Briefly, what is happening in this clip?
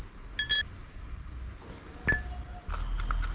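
Metal knife parts being handled on the workbench, giving short ringing clinks.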